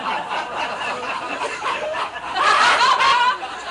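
People laughing, with short chuckling bursts that grow louder a little past halfway.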